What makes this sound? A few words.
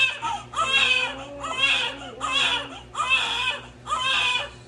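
baby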